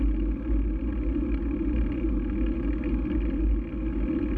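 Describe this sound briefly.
Steady, loud, low rush of wind buffeting and tyre rumble picked up by a low-mounted GoPro on a bicycle rolling over asphalt.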